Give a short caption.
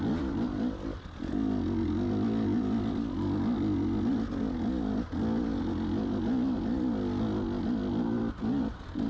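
Two-stroke enduro motorcycle engine revving up and down under load, its pitch wavering.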